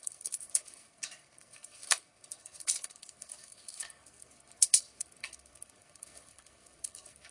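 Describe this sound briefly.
Dry kindling cracking and snapping as a small twig stove is lit and fed sticks.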